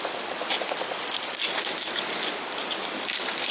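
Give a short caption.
Kinder Surprise eggs being unwrapped and opened by hand: foil wrappers crinkling and tearing in bursts, with sharp clicks and knocks of the plastic toy capsules.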